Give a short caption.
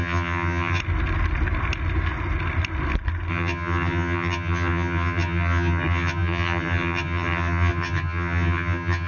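Steady, loud rumble of wind and road vibration on a bicycle's seat-post-mounted GoPro Hero 2 while riding, with a few brief knocks.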